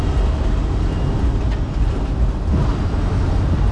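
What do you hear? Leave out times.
Open-sided airport shuttle vehicle rolling along, a steady rumble of engine and tyres with wind on the microphone.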